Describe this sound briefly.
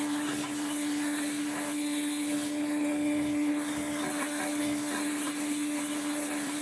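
Broom-handle rounding machine running, its motor and cutter head giving a steady hum over a constant hiss as square wooden sticks are fed through the feed rollers to be turned round.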